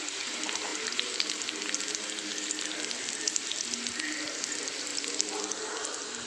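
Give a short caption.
Shallow-frying oil sizzling steadily in a pan around boneless chicken pieces that are fully fried. There are frequent short sharp crackles and pops.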